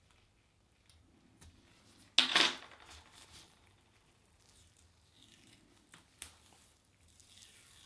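Masking tape being cut with a craft knife and peeled off the painted cast-iron body of a Stanley 75 bullnose plane. There is one sharp loud rip about two seconds in and a softer, drawn-out peeling rustle near the end, with light clicks and scrapes between.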